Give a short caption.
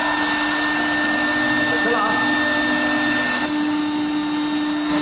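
CNC router spindle running with a steady high whine while its cutter mills a clear acrylic sheet, over a constant hiss of cutting.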